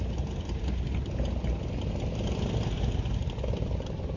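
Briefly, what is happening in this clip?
A column of Harley-Davidson cruiser motorcycles riding past one after another, their V-twin engines running and revving, the sound swelling and fading as each bike goes by.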